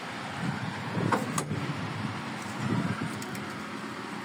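Handling noises of getting into the cab of an old Škoda-LIAZ RT truck, over a steady background rumble: a sharp click about one and a half seconds in, with low thumps around it and again near three seconds, as the cab door is worked and someone climbs in.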